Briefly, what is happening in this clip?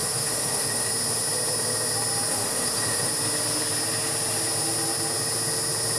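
Home-built CNC milling machine with its spindle running and an end mill cutting a cam lobe into a round metal bar: a steady whine of several fixed tones over a constant hiss.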